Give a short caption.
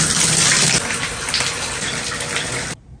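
Water running from a handheld shower head into a bathtub as a steady rush.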